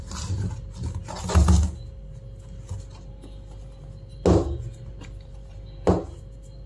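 Fingers stirring a dry flour mix in a stainless steel bowl, a soft rustling, then the steel bowl knocked twice on the stone countertop, about a second and a half apart, the first knock louder.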